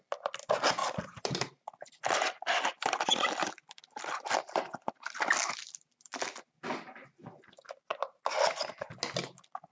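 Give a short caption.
Shiny trading-card pack wrappers being torn open and crinkled by hands in nitrile gloves, with cards sliding against one another: a long run of irregular crackling rustles.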